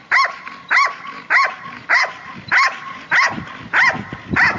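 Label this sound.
dog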